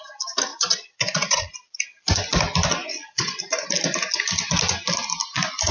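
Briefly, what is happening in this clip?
Typing on a computer keyboard: quick runs of keystrokes broken by short pauses.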